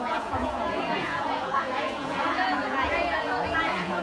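Several people talking at once: busy market chatter among vendors and customers around a produce stall.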